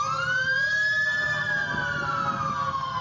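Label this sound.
fire truck siren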